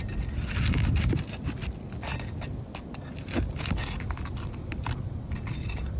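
Flat pry bar scraping and clicking against asphalt shingles as the sealed tabs are pried up and roofing nails worked out, with a louder stretch of scraping about a second in.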